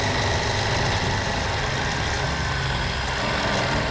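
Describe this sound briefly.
Aprilia Tuareg 660's parallel-twin engine running steadily under way.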